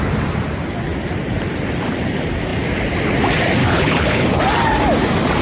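Ocean surf and wind on the microphone, a steady wash of noise that grows louder and splashier about two-thirds in as breaking waves and shallow water come close. A short high call rises and falls near the end.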